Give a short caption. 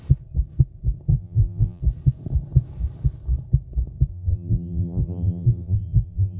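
A woman's heartbeat picked up by a microphone on her chest: a steady, regular run of low lub-dub thumps.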